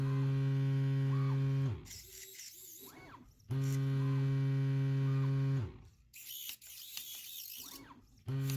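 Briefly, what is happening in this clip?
DIY pick-and-place machine running through its pick-and-place cycles.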